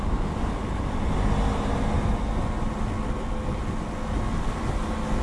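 KTM 390 Duke's single-cylinder engine running steadily while the bike cruises at about 80 km/h in fourth gear. Rushing wind and road noise blend with it.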